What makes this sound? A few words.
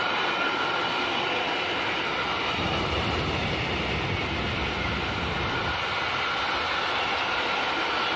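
train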